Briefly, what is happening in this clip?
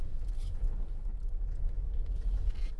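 Steady low rumble of a vehicle driving along a rough road.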